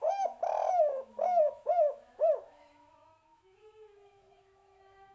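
Spotted dove cooing one phrase: a couple of short notes, a longer drawn-out note, then three short notes, the 'kuk 3' ending that keepers prize, over in about three seconds.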